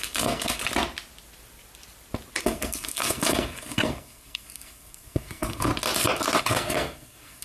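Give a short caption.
Packing tape on a cardboard shipping box being slit, torn and peeled back while the staples are pried out.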